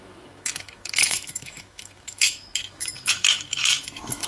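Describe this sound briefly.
A bunch of keys on a ring jangling and clinking against a steel Master Lock shutter padlock as the key is worked out of the lock and the lock is handled.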